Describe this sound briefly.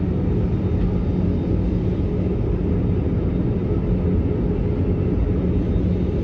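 Steady in-flight cabin noise of an Airbus A320: jet engines and rushing airflow heard from inside the cabin, an unchanging drone with a constant hum in it.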